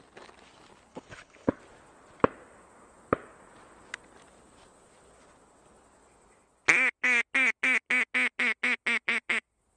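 A quick run of about a dozen loud duck quacks, roughly four a second, starting about six and a half seconds in. Before it, faint rustling and a few sharp knocks from the camera being handled.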